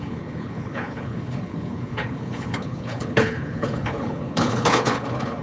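Steel heat-deflector pan knocking and scraping against the metal barrel and drip tray of a Pit Boss vertical pellet smoker as it is set in place. One sharp ringing clank about three seconds in and a quick flurry of metal knocks near the end, over a steady low hum.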